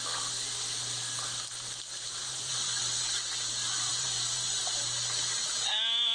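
Steady rushing hiss of running water with a low hum under it. About six seconds in there is a short vocal sound with a wavering pitch.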